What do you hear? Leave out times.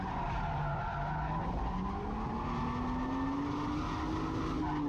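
Drift car's engine revving hard through a drift run, its pitch climbing and falling with the throttle, with a few brief lifts, over the hiss of tyres sliding and squealing, heard from inside the roll-caged cabin.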